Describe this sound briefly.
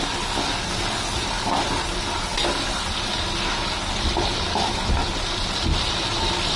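Wet chili-and-tomato sambal paste sizzling steadily in oil in an aluminium wok as it is sautéed, with a metal spatula scraping and knocking against the wok now and then.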